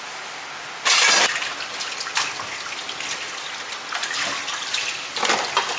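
Washing up: a short rush of water from the tap about half a second in, then dishes and utensils clinking and knocking as they are set into a dish drying rack.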